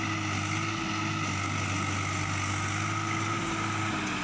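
Swaraj 744 FE tractor's three-cylinder diesel engine running steadily under load while towing a college bus that is stuck in the mud.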